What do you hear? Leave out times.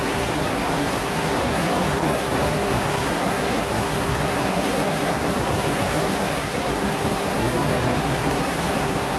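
A river in spate, running high and fast after three days of persistent rain.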